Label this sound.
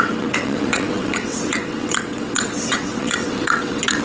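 parrot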